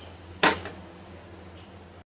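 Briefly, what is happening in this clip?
Sprouted mung beans poured from a plastic plate into a plastic colander, with a series of short rattles and clicks as beans and plastic knock together, over a low steady hum.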